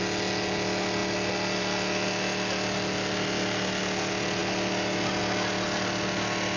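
An engine or motor running steadily at one constant speed, a drone held at an unchanging pitch.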